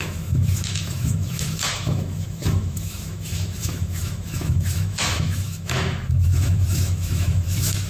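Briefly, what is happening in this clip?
Wooden rolling pin rolled back and forth over dough on a silicone baking mat, a run of short rolling strokes.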